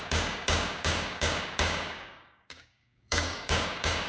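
Hammer blows on a steel rivet set over an anvil, about three a second: a run of five, a pause of about a second and a half, then four more, each ringing briefly. The blows are swaging a soft iron rivet, mashing it flat so it clamps two sheets of metal together.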